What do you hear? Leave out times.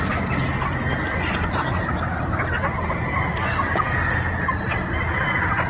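Free-range chickens clucking softly now and then, short scattered calls over a low steady hum.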